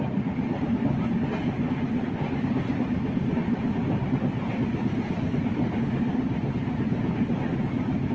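A moving train, heard from aboard: a steady, even rumble of the carriage running on the track.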